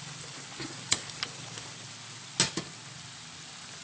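Marinated chicken pieces sizzling in a metal pan as they are stirred with a metal ladle. The ladle clinks against the pan a few times, loudest about two and a half seconds in.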